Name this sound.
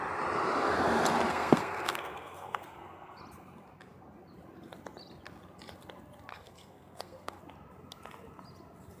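noise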